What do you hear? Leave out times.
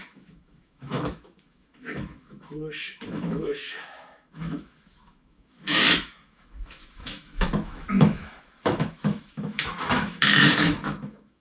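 A paramotor cage hoop and its netting being handled and forced onto a tight frame joint: a string of irregular knocks, scrapes and rustles of plastic, metal and netting.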